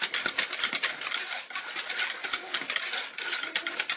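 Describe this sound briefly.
Wire balloon whisk beating an egg mixture in a ceramic bowl: fast, steady rattling clicks of the metal wires against the bowl.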